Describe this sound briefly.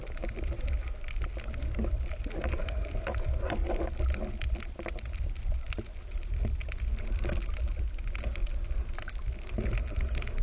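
Muffled underwater sound through a waterproof camera housing.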